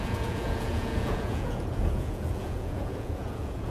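1890s carousel turning: a steady low mechanical rumble from the revolving platform and its drive.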